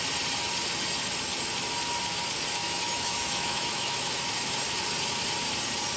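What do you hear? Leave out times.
Vertical band sawmill running and sawing through a teak log: a steady mechanical noise with a thin whine running through it as the blade cuts a thick plank.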